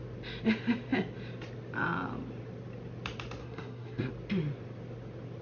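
Typing on a computer keyboard: scattered key clicks in short runs, with a tight cluster of clicks a little past the middle.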